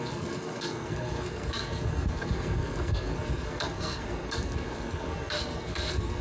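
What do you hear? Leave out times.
Stir-frying noodles in a wok over steady sizzling, with a metal spatula clacking and scraping against the wok in quick, irregular strokes.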